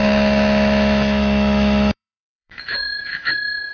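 A steady held sound of many tones lasting about two seconds. After a short gap, a bell is struck twice and rings.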